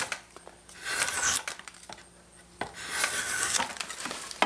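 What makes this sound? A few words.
drawknife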